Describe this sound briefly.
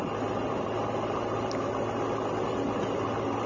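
Steady engine drone of vehicles on the move: a JCB 3DX backhoe loader driving along the road just ahead, mixed with the engine and road noise of the vehicle carrying the microphone.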